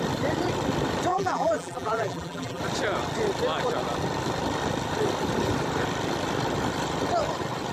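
Motorcycle engine running and wind rushing over the microphone as the bike rides along a road, with short snatches of a man's voice over the top.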